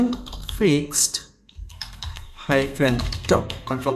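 Computer keyboard being typed on, a quick run of keystroke clicks, with a voice talking over it in places.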